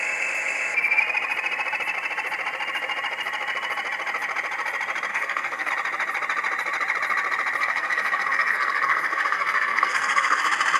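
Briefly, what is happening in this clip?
DCC sound-decoder recording of a Class 20 diesel's English Electric engine, played through the model locomotive's own small speaker, running under power as it hauls a train.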